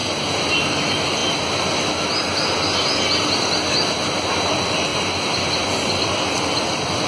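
Steady outdoor background noise, an even hiss with no distinct source, with a few faint high chirps about two to four seconds in.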